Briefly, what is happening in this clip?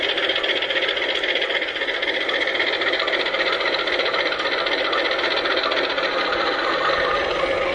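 Simulated diesel-locomotive engine sound from a model-train DC controller's built-in sound module, played through its small speaker, mixed with the HO-scale CC201 model locomotive running on the track.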